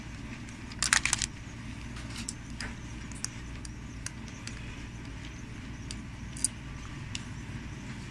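Small precision screwdriver turning the tiny screws in the plastic base of a mesh nebulizer: faint clicks and ticks of metal on screw and plastic, with a short cluster of rattling clicks about a second in, over a steady low hum.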